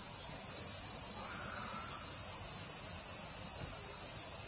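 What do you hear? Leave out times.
Steady, high-pitched chorus of insects.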